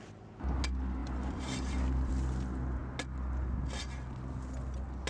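A shovel digging into dry, pebbly dirt: repeated scraping strokes of the blade with three sharp clicks among them, over a steady low hum.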